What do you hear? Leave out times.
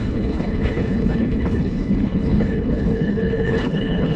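Passenger train running on curved track, heard from aboard a coach: a steady rumble of wheels on rails.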